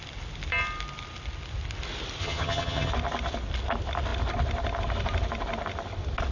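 Carved wooden stir stick knocking against a titanium fry pan of fiddleheads and garlic cooking over low coals: a sharp tap with a brief metallic ring about half a second in, then two more knocks, over a faint low rumble.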